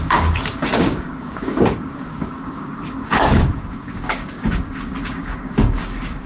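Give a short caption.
Split firewood logs being stacked in a woodshed: a quiet, irregular series of wooden knocks and clunks as the logs are set down.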